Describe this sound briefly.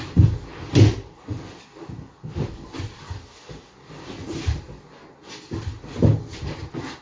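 Irregular thumps, knocks and rustles of a barefoot dancer rolling and moving on a wooden floor, heard through a video call's audio.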